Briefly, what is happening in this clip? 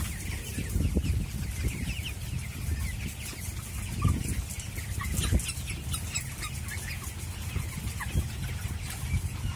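Flock of 23-day-old broiler chickens (MB Platinum Japfa) clucking over a steady low hum.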